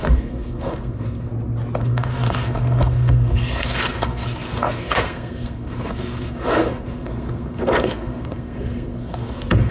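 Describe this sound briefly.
Crunchy bites and chewing of a raw green vegetable stick, mixed with rustling as fabric is handled close to the microphone, in short irregular strokes over a low steady hum.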